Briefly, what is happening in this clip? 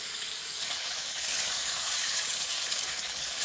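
Mutton frying in oil in a kadai, a steady sizzle, with its reserved gravy just added.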